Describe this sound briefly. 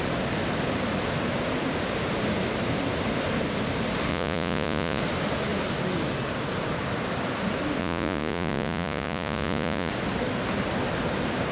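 Steady rushing noise of a C-5M Super Galaxy's four turbofan engines as the transport banks through a slow flyby.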